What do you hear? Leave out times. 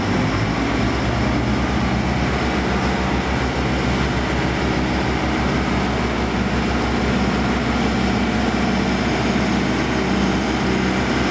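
Diesel engine of the Queen Emma pontoon swing bridge running steadily with a low, even chug as it drives the floating span open.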